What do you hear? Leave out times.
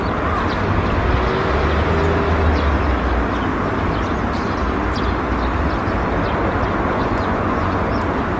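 Outdoor background: a steady low rumble and hiss, with many short high bird chirps scattered through it.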